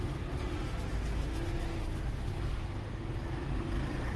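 Steady low rumble of street traffic and engines in the background.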